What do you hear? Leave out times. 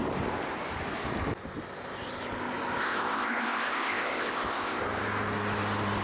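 Trains running on an elevated concrete railway viaduct: a rushing rumble of wheels that swells and fades in waves.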